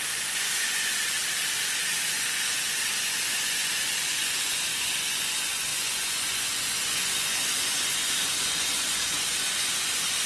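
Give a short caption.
Steady rushing hiss of air blowing on a plastic Strandbeest walking model whose wind-driven propeller is spinning, with a faint thin whine above it.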